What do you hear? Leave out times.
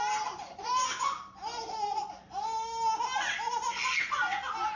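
Two babies laughing, burst after burst of belly laughs with short pauses between.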